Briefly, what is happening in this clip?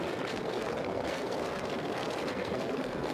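Steady rush of wind on the microphone over the running and road noise of a 2013 Porsche Boxster driving at speed.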